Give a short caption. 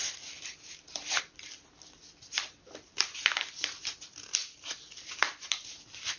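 A journal page being folded and creased by hand, rustling and crinkling in irregular bursts.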